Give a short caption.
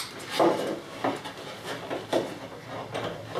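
Wood-and-metal clamps being fitted onto a cello's rib structure and their wing nuts screwed down: scattered clicks, knocks and rubbing of wooden blocks and threaded rods against the ribs and bench.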